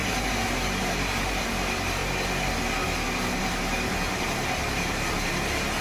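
Sawmill band saw machinery running steadily, a continuous mechanical drone with a steady high whine.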